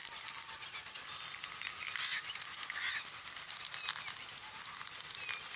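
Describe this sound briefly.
Outdoor insect chorus, a steady high-pitched chirring with a fast even pulse, with scattered short bird calls and faint ticks.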